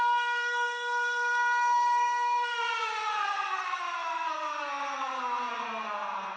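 Civil defense siren holding a steady pitch, then, about two and a half seconds in, winding down in a long falling glide.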